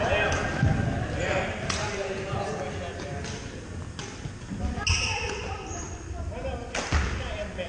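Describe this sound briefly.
Badminton doubles rally on a hardwood gym court: sharp racket strikes on the shuttlecock, sneaker squeaks and footfalls, repeated throughout and ringing in the large hall, with voices from other courts.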